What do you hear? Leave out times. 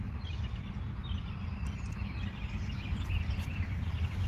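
Outdoor ambience: a steady low rumble with small birds chirping now and then.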